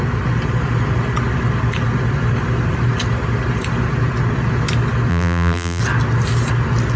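An RV's rooftop air conditioner running, a loud, rough, steady hum. A few small clicks of eating sound over it, and two short hisses come about five and a half and six and a half seconds in.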